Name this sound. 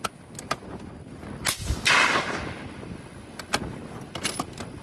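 rifle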